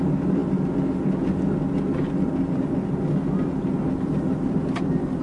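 Car driving, heard from inside the cabin: steady engine and road noise, with one sharp click about four and a half seconds in.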